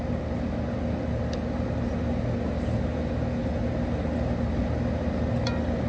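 Air conditioner unit running with a steady electric hum, with a few faint ticks over it.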